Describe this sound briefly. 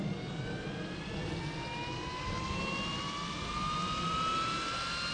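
Electric motor and gearing of a large five-blade RC helicopter spooling up the rotor.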